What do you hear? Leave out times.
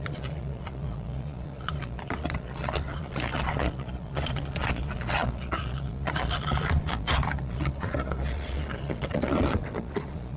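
Packaging being handled.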